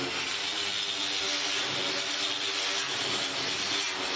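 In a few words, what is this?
angle grinder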